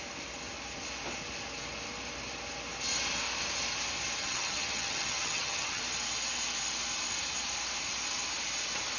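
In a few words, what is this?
bandsaw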